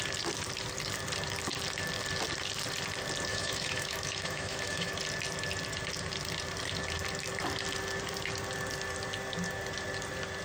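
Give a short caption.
Batter-coated prawns deep-frying in hot oil in a kadai on low flame.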